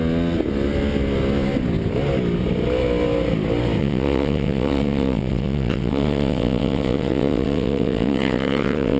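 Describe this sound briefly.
Dirt bike engines heard from the rider's own bike, running and revving, the pitch rising and falling with throttle and gear changes.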